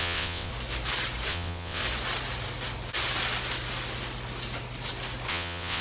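Soft, irregular rustling of a thin blue disposable long-sleeve gown as it is pulled on over the arms and shoulders, over a low steady room hum.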